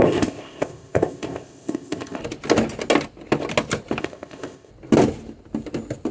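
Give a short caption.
Makeup items being handled and moved about on a shelf.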